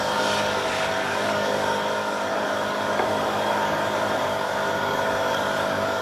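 Can-Am ATV engine running at a steady high speed while the quad drives through shallow river water, with water spraying up from the wheels.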